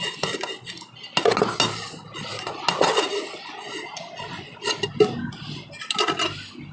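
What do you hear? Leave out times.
A metal camping pot and its lid clattering while a wooden spatula scrapes and knocks fried rice out of the pot into the lid. The sound is irregular sharp knocks and short scrapes.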